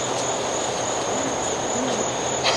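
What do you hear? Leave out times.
Steady insect chorus, a constant high-pitched trill, over an even background hiss and a low hum.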